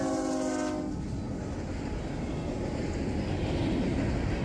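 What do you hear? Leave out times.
Diesel freight locomotive horn sounding a chord of several notes, the closing part of a grade-crossing signal.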